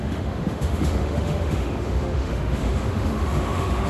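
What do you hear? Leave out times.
Freight cars (tank cars, a boxcar and covered hoppers) rolling past close by: a steady rumble of steel wheels on the rails.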